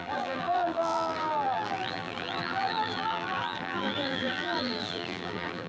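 Several voices shouting and calling at once across a football pitch, overlapping, from players and people at the touchline. Higher drawn-out shouts come in the second half.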